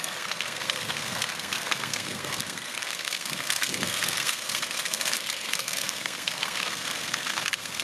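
Prairie grass burning at the fire front: a dense, steady crackling made of many small pops.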